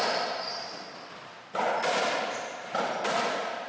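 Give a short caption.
A softraquet rally: the ball is struck by racquets and smacks off the court walls again and again, each hit ringing on in the hall, with short squeaks of shoes on the court floor between the hits.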